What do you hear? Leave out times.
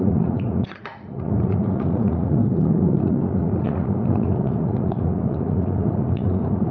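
A person chewing a mouthful of food.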